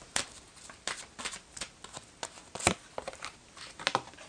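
A deck of oracle cards being shuffled and handled by hand: a run of irregular, crisp card snaps and slides, the sharpest a little before three seconds in and again near four seconds.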